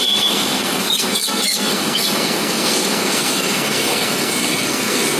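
Rose-ringed parakeets giving several short, shrill calls that slide down in pitch, clustered in the first half, over a steady rumble of road traffic.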